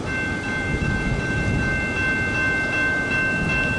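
A freight locomotive's multi-chime air horn sounds one long, steady chord, starting a fraction of a second in and holding, over the low rumble of the approaching train.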